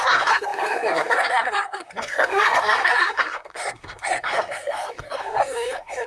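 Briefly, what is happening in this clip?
People laughing, with snatches of chatter between the laughs.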